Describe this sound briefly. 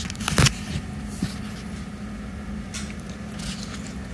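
Morkie puppy gnawing on a chew stick: soft chewing broken by scattered sharp clicks of teeth on the stick.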